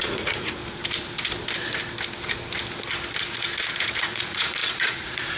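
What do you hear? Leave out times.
Screwdriver shafts clicking and ticking against a steel coil seat spring and its nut as a nylock nut is worked onto the bolt by hand.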